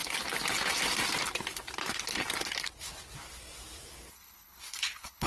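Crinkling of an MRE flameless ration heater bag and food pouch being handled and folded over for about three seconds. After that it goes much quieter, apart from one sharp click near the end.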